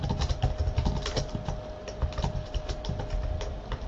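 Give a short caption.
Typing on a computer keyboard: runs of quick key clicks broken by short pauses, over a faint steady hum.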